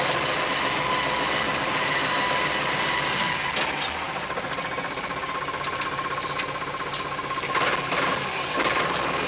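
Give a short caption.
Torpedo TD55A Adriatic tractor's diesel engine running steadily, heard from the driver's seat while the tractor drives.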